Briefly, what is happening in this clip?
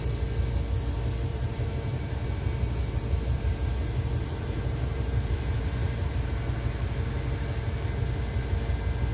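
Steady hum and noise inside the cab of a TECO Line streetcar, a constant tone over an even wash of noise with no sudden sounds.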